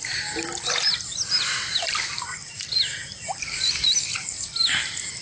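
Birds chirping with many short quick calls that slide up and down in pitch, over soft swishing of lake water about once a second as a person wades.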